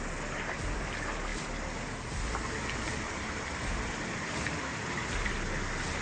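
Fast river water rushing steadily through boulder-strewn rapids.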